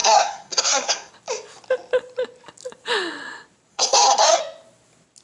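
Seven-month-old baby laughing in a run of short bursts, stopping about four and a half seconds in.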